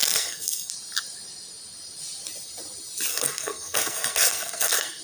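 Packaging being handled: the crinkle of product sachets at the start, then a quiet pause, then scattered light clicks and rustles as the sachets and the cardboard kit box are handled.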